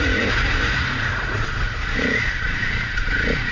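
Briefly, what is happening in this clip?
Enduro motorcycle engine heard from on board, revving up and down again and again as it rides a rough dirt trail, with clattering and sharp knocks from the bike going over stones and ruts.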